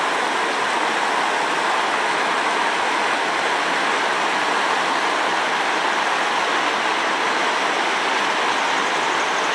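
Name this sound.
river rapids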